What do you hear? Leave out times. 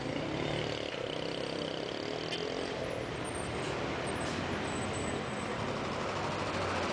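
Steady city road traffic: cars and buses driving past, with engine rumble and tyre noise.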